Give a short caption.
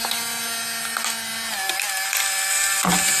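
Fujifilm Instax Mini 7s ejecting the black film cover after a new film pack is loaded: a click.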